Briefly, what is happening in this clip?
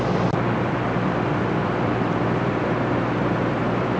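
Heavy engine idling steadily, a constant low hum under a wash of running noise.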